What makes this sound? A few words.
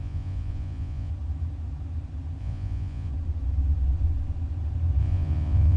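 truck engine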